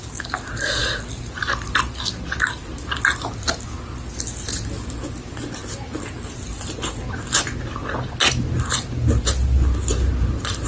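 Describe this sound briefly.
A person chewing and biting barbecued chicken with rice close to the microphone, with many small wet clicks and smacks.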